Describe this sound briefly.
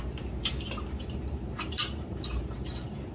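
Scattered soft clicks and taps of people eating at a table.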